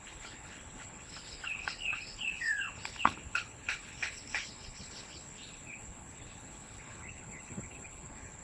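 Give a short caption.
A steady high-pitched insect drone with bird calls over it.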